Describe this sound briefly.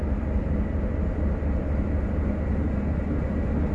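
Diesel locomotives D12E-649 and D11H-345 hauling a freight train: a deep, steady engine rumble that echoes in the rail tunnel, with a thin steady high whine over it, growing slowly louder as the train approaches.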